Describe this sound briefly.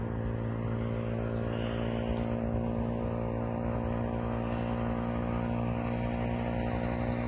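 An engine's steady drone, growing gradually louder.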